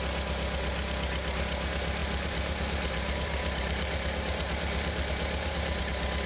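1985 VW Vanagon's 1.9-litre water-cooled flat-four (wbx) idling steadily, with the vacuum advance disconnected and plugged and the ignition timing set on the center mark.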